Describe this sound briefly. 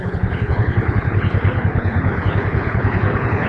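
A pickup truck driving past on the road.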